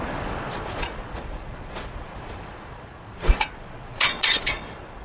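Steel swords clashing, metal on metal: one sharp strike just before three and a half seconds in, then a quick flurry of three or four blows with a brief high ring.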